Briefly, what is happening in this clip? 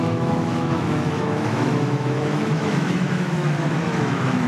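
Several banger-racing cars' engines running and revving together, their pitches rising and falling as the drivers accelerate and lift off.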